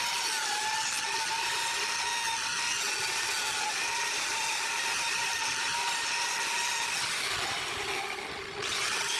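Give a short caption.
Handheld electric angle grinder running at full speed, its disc grinding into carved wood: a steady motor whine over a continuous rasp, the whine wavering a little as the disc bites.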